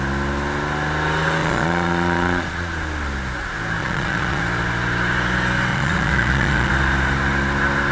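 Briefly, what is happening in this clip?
Engine of an open-sided passenger vehicle heard from its rear seating, through a waterproof camera housing.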